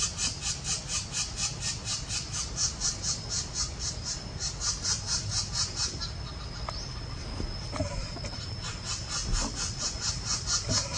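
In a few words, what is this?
woodpecker chick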